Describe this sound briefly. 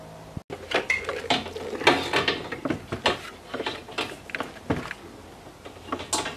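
Irregular clatter of welding gear being handled and set down on a wooden table.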